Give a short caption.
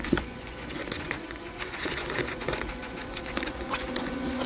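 Hands fitting a small plastic parcel-tray hook into a car's boot side trim: scattered plastic clicks, knocks and rustling as the part is handled and pressed into place.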